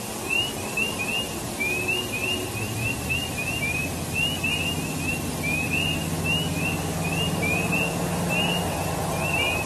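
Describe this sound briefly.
A faint night chorus of spring peepers.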